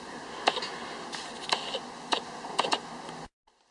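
Wood burning in a rocket stove, crackling with irregular sharp pops over a steady hiss, under a coffee percolator that has just begun to perk. The sound cuts off suddenly about three and a half seconds in.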